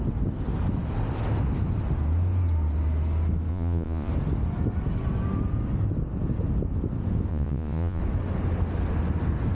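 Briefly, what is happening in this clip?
Downtown street traffic heard from a moving bicycle, with wind rumbling on the microphone.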